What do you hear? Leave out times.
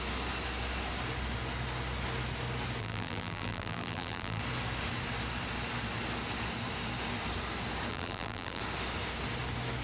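Bus's diesel engine running steadily under way, heard from inside the cab, with road and wind noise over its drone.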